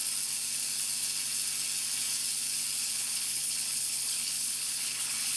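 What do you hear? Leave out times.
Electric discharge at a wire electrode in salt water: a continuous, dense crackling with a low steady hum underneath.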